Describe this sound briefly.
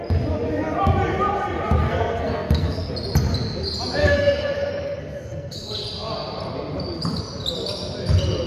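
A basketball being bounced and dribbled on a wooden sports-hall court, in a run of short thumps, with players' voices calling out over it, all echoing in the large hall.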